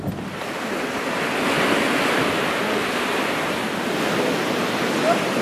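Sea surf breaking and washing over a rocky shore, swelling about one and a half seconds in, with wind on the microphone.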